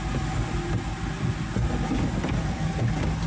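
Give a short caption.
PCM marine V8 inboard engine in a Nautique ski boat idling steadily, with a worn serpentine-belt tensioner pulley that the owner says is getting worse.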